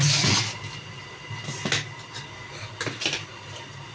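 Ground masala paste dropped into hot oil in a large metal cooking pot and sizzling, with a louder rush as it goes in near the start. A few sharp clicks sound over the sizzle.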